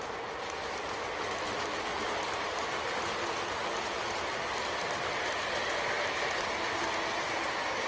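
Model freight train rolling past close by on its track: a steady rolling noise of the cars' wheels on the rails, swelling slightly about five and a half seconds in.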